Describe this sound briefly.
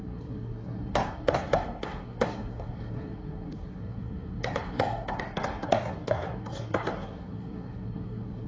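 A metal spoon scraping and tapping inside a plastic tub as thick bacaba pulp is scooped out, in several bursts of quick clicks and scrapes with pauses between.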